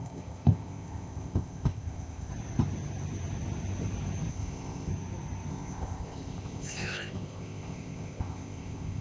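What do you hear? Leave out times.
Hong Kong Light Rail car rolling slowly past close by, its low rumble growing louder.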